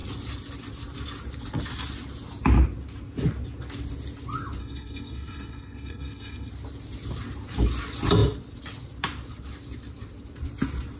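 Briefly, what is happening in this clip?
Seasoning shaken out of a spice shaker jar onto a raw whole chicken in an air fryer basket: short bursts of light pattering, broken by a few sharp knocks.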